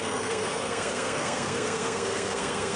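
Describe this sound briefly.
Honey bees buzzing over an opened Langstroth hive box: a steady hum with a slightly wavering pitch, and a few faint ticks.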